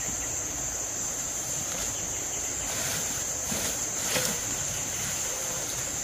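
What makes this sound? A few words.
insects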